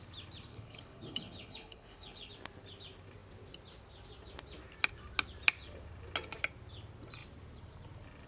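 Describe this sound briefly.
A metal spoon clinking against a ceramic soup bowl and rice plate: scattered sharp clinks.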